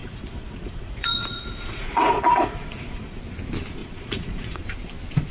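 A metal cooking pot clinks about a second in and rings briefly like a bell, followed by a short clatter of knocks and a sharp knock near the end.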